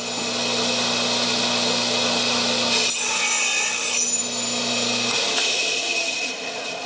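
Radial arm saw with a thin fret-slotting blade running and cutting the nut slot through an ebony fretboard, in several passes: the loudest cutting noise comes near the start, around three seconds in, and again about five and a half seconds in. The motor's steady hum stops about five seconds in.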